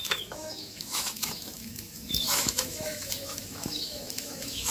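Bottle gourd being cut into chunks on a fixed curved blade, a string of soft crisp cuts and pieces dropping onto a bamboo tray. Birds chirp faintly in the background.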